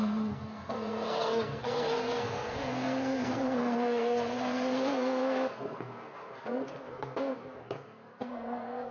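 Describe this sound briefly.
Nissan R35 GT-R's twin-turbo 3.8-litre V6 driven hard, its engine note climbing and dropping back again and again with gear changes and lifts.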